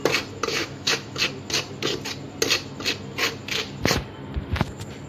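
Metal spoon scraping around a stainless steel bowl while stirring dry flour, sugar and cocoa powder together, in quick rhythmic strokes of about four a second. The strokes stop about four seconds in with a sharp knock, then another knock under a second later.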